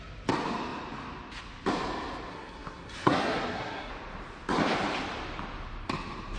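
Tennis balls struck by rackets in a rally, starting with a serve: five loud sharp hits about a second and a half apart, each ringing with a long echo through a large covered hall, with fainter ball bounces between them.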